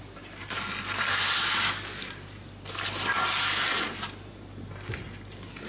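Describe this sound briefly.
Silicone spatula scraping thick brownie batter out of a mixing bowl and spreading it in a parchment-lined tin, in irregular strokes.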